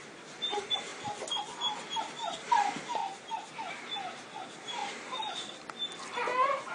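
Boxer dog whining anxiously in a quick string of short, high whimpers, each falling in pitch, about four a second. This is a dog's distress at a crying newborn.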